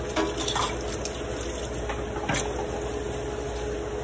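Steady kitchen hiss from ripe plantains frying in oil on a lit gas burner, with a faint steady hum. A few short clatters and knocks from utensils or handling stand out about half a second to a second in and again about two and a half seconds in.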